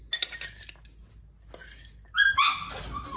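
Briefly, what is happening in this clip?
A dog whining and yelping in high cries that slide up and down in pitch, impatient for its food, with light clicks and clinks of a metal spoon on a ceramic bowl.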